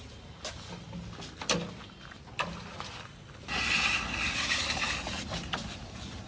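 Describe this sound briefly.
Long plastic pipes being dragged over a steel tractor trolley's side and dropped onto the ground: a scraping slide.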